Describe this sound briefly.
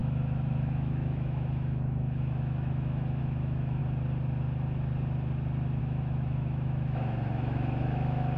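An engine running steadily at an even speed.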